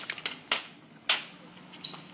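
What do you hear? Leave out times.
Handling noise: a run of short scrapes and rustles as a sheet of paper is carried.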